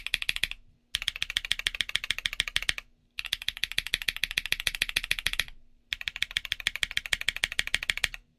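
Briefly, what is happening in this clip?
Typing on a stock Portico68 keyboard with MMD Princess Linear 53 g switches and Cherry-profile ABS keycaps.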